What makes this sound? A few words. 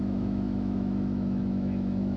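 UTV engine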